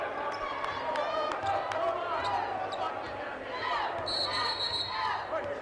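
Arena sounds of a basketball game: a basketball bouncing on the hardwood floor and shoes squeaking, over faint crowd chatter. A steady high tone lasts about a second a little after the middle.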